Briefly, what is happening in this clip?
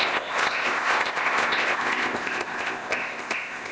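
Theatre audience applauding.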